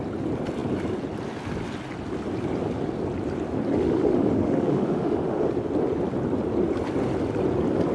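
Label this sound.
wind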